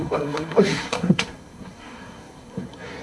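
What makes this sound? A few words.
voice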